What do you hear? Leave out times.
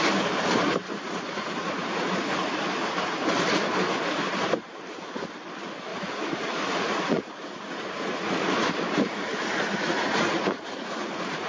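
Strong gusty wind over a rough, choppy sea, a dense rushing noise that swells and drops unevenly in gusts.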